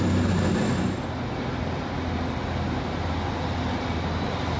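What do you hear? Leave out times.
A train running through the station.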